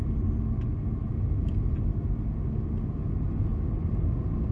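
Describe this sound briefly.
BMW Z4 coupe's straight-six engine driving along a country road, with heavy tyre and road rumble.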